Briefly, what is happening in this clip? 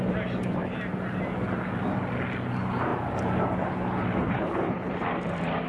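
Bell P-63 Kingcobra's Allison V-1710 V12 engine and propeller droning steadily in a flyby.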